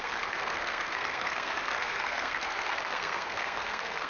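A large audience applauding: a dense, steady wash of clapping.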